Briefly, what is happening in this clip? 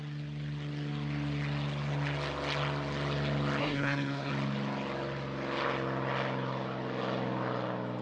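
Ilyushin IL-2 Sturmovik's Allison V-1710 V-12 engine and propeller at takeoff power as the aircraft rolls down the runway and lifts off. The engine note grows steadily louder.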